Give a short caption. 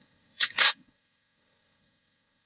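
Small metal craft cogs clicking against each other and the work surface as they are handled.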